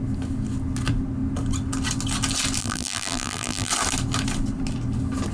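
A Topps Gold Label baseball card pack wrapper being torn open and crinkled by hand, in a cluster of rustling bursts about halfway through.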